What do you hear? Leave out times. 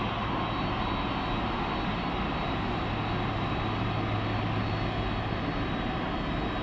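Boeing 767-300ER's twin GE CF6 turbofans at taxi power.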